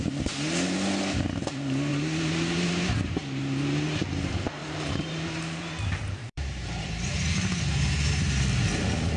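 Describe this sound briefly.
Rally cars accelerating hard out of a gravel corner one after another, each engine's pitch climbing and dropping back with quick upshifts over the hiss and spray of gravel thrown by the tyres.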